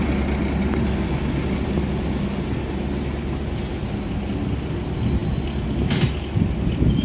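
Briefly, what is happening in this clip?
Class 755 bi-mode train drawing into the platform.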